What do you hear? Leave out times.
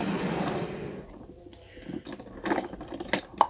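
Small makeup items being handled.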